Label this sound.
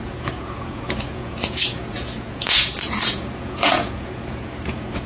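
dropper bottle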